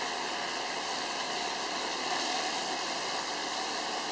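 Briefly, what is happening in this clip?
High-pressure roof-cleaning rig running: a steady rush of pump and motor noise mixed with the hiss of water jets.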